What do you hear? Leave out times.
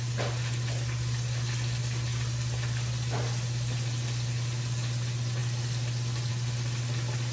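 Electric juicer motor running steadily: a constant low hum under an even hiss, with a few light clicks and knocks.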